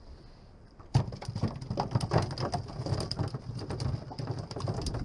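Close handling noise from hands working with a fish and fishing tackle right at a chest-mounted camera: dense rustling and crackling with small knocks, starting about half a second in, over a steady high hiss.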